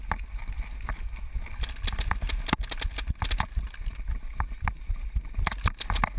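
Running footsteps and gear knocking on an action camera worn by a running paintball player: an uneven run of sharp clicks and thumps over a steady low rumble.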